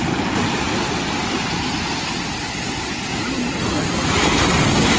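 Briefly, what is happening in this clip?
Ocean surf breaking and washing up a beach, a steady rushing noise that swells and eases.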